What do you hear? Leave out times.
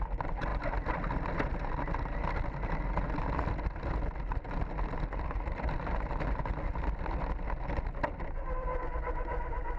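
Traxxas Slash 2WD RC truck with a Velineon brushless motor driving fast over rough street paving, heard from a camera mounted on its body: a loud rattling rumble of tyres and chassis with a faint motor whine.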